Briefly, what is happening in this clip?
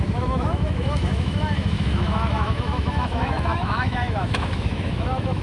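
Steady low rumble of road traffic, with several people talking over one another close by.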